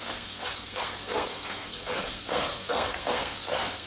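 Knife chopping an onion finely on a chopping board, about two to three chops a second, over the steady sizzle of butter melting in a frying pan.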